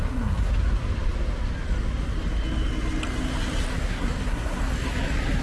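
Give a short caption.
Motor vehicle traffic.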